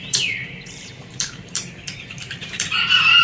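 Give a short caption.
Birds chirping in the background.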